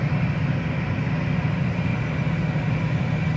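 Airbus A320 jet engines idling as the airliner taxis in on the apron: a steady low rumble with a faint whine above it.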